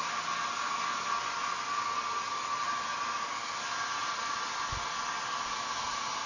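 Hand-held hair dryer running steadily: a constant rush of air with a steady motor whine.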